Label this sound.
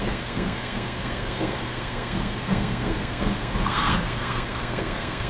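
computer clicks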